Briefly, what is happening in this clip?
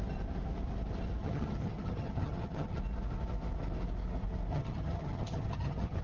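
Two EMD GP38-2 diesel-electric locomotives passing close by, their 16-cylinder two-stroke engines running with a steady low drone.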